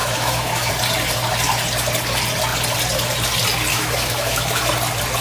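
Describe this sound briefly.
Water running and trickling steadily in an indoor fish pond, with a low steady hum underneath.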